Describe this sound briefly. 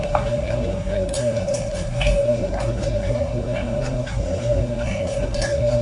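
Close-miked mouth sounds of someone eating a soft taco with shredded lettuce: chewing and biting, with scattered small crunches and wet clicks. A steady tone hums underneath throughout.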